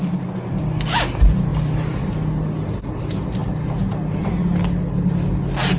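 A zipper on a shorts pocket being pulled, twice: once about half a second in and again near the end, each a short rasp over a steady low hum in the room.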